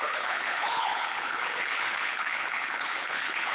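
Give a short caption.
Longswords clashing in a few sharp strikes, each with a short ring, among shouts in a large hall.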